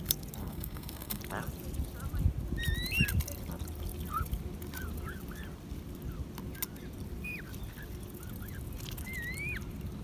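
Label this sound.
goose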